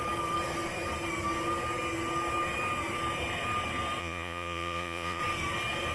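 Electric motor of a ride-on toy train whining steadily as it runs around its track, the pitch wavering slightly.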